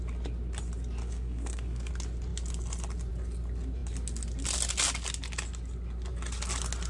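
A foil trading-card booster pack being torn open and crinkled by hand, with small rustles and clicks from cards being handled. The loudest crinkle comes about four and a half seconds in, another shortly before the end, over a steady low hum.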